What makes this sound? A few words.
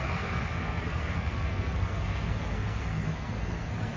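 engine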